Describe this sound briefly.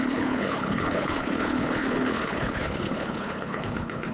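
Dirt bike engine revving up and down over and over while riding over rock, with some clatter.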